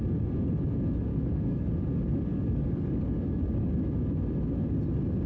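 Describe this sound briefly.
Steady cabin noise inside an Airbus A320-216 in flight: the low rumble of its CFM56 jet engines and the rush of air over the fuselage, unchanging throughout, with two faint steady whining tones riding above it.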